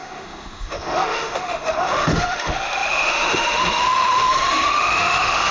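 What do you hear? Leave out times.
Axial Yeti XL RC truck's electric motor and gear drivetrain whining, the pitch rising and falling again and again as the throttle is worked.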